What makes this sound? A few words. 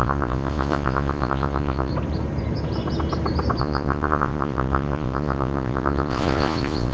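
duck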